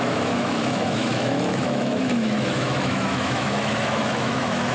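Several demolition derby trucks and vans with engines running and revving together, their overlapping pitches rising and falling.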